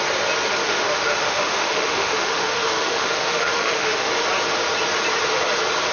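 Mil Mi-8 helicopter's twin turbine engines and rotor running, a steady even rush heard from inside the cockpit.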